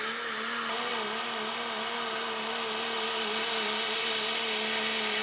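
Hot rod diesel 4x4 pulling truck's engine running hard under load as it pulls the sled, holding a steady high pitch that wavers slightly.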